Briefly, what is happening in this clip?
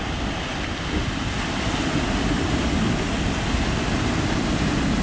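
Waterfall pouring into a rocky plunge pool: a loud, steady rushing of falling, churning water.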